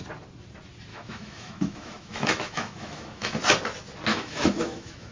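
Corrugated cardboard scraping and rustling as a flat cardboard sheet is gripped and pulled up out of a cardboard shipping box. It comes as a run of short scrapes and knocks, the loudest about three seconds in.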